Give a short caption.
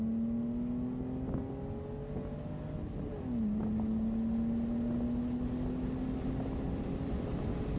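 BMW Z3's engine pulling hard at track speed.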